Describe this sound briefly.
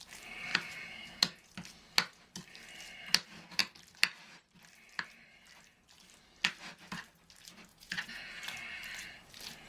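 Cottage cheese mixed with egg being squeezed and mashed by hand on a plate: wet squelching in short spells, with sharp clicks scattered through.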